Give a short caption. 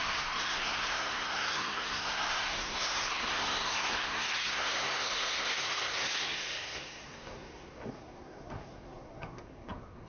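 Steam locomotive running past with steam blasting from its open cylinder drain cocks.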